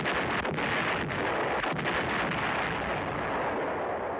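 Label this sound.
artillery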